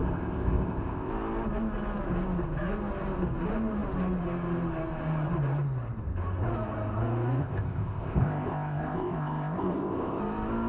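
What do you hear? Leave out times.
Peugeot 106 Maxi rally car's four-cylinder engine at full throttle, heard from inside the cabin.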